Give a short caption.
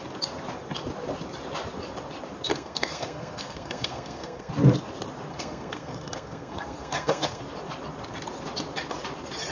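People eating chatpate, a crunchy puffed-rice snack, from plates: scattered soft clicks and crunches.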